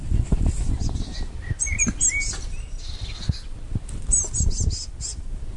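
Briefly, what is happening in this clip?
Fledgling Eurasian blue tit calling.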